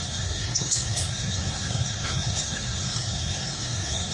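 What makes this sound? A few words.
monkey movement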